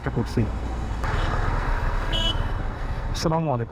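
Yamaha motorcycle engine running as the bike rides along, a steady low rumble with wind and road noise on the helmet-level camera that grows louder about a second in. A short high beep sounds briefly near the middle.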